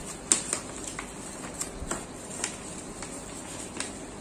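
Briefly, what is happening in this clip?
Plastic poly mailers and a yellow kraft bubble mailer being handled on a wooden table: scattered rustling and crinkling of the packaging with light taps.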